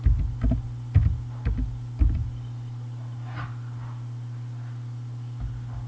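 Typing on a computer keyboard: five keystrokes in quick succession, the five letters of a short word, followed by two fainter clicks, over a steady low hum.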